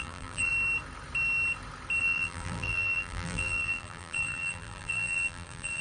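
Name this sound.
truck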